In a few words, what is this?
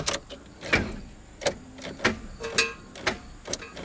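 clicks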